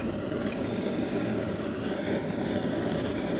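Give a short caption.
Gas torch burning steadily, heating a steel blade toward cherry red for hardening, with a few faint ticks.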